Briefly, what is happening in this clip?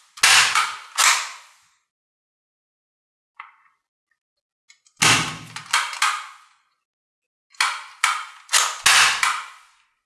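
Plastic toy guns clicking and snapping as they are worked.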